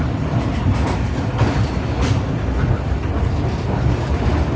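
Running noise of a Pakistan Railways passenger train heard from inside the coach: a steady low rumble of wheels on rails, with a couple of sharper clacks.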